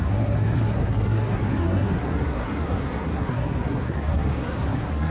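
Street traffic: a motor vehicle's engine running close by, fading over the first couple of seconds into a steady low rumble of city traffic.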